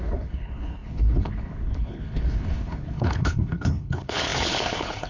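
Bubba electric fillet knife: a few clicks and rattles as it is handled, then its motor buzzes for about a second and stops near the end.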